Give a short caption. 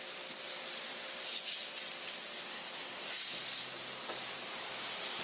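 Steady hiss with a faint hum, and now and then soft clicks and rustles of fishing tackle being handled: a lead sinker on a clear rubber cushion tube and nylon line.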